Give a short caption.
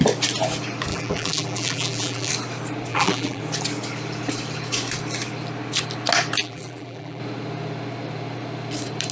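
Trading cards and a clear plastic card holder being handled: scattered light clicks and rustles.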